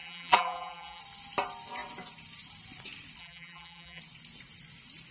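Chapli kababs sizzling in shallow oil in a large iron karahi. About half a second in and again a second later, the metal spatula clanks against the pan, and each clank rings briefly.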